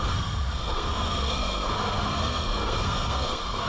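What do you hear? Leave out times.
Motocross bikes riding, their engines revving up and down; several engine notes rise and fall over one another throughout.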